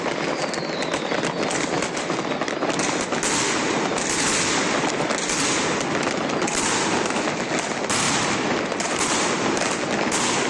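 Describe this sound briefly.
Many fireworks and firecrackers going off at once in a dense, unbroken crackle.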